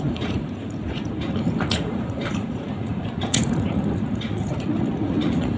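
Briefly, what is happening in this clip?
A person quietly chewing and smacking while eating by hand.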